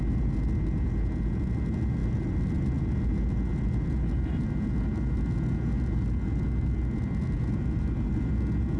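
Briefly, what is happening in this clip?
Boeing 737-800's CFM56-7B turbofan engines at takeoff power during the takeoff roll, heard from the cabin over the wing: a loud, steady rumble with a high, thin fan whine running through it.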